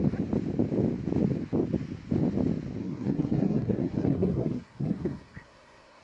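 Wind buffeting the microphone in loud, uneven gusts, easing off near the end.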